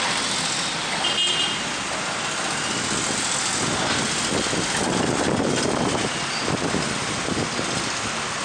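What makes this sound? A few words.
excavator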